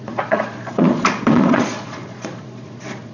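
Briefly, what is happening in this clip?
Handling noises from a picture book being moved and put aside: soft rustles and a few knocks.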